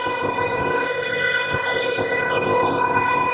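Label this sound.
car horn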